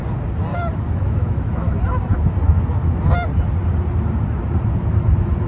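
Canada geese honking: two short, clear honks about two and a half seconds apart, with a fainter call between them, over a steady low background rumble.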